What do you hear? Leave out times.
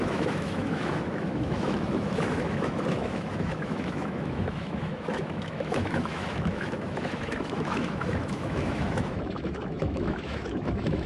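Kayaks pushing out through small surf: a steady rush of waves and moving water, with irregular splashes of water against the hull and paddle blades.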